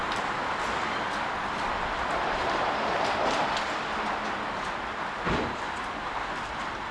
Recording in front of two bars that are now closed (Dirty Onion and Thirsty Goat), the local area is much quieter, windy, and isolated. This is five days after the new Lockdown 2 in Belfast started.